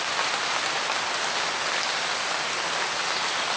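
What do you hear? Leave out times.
Steady forest rain falling on leaves and trees: a dense, even patter of drops that keeps up at the same level.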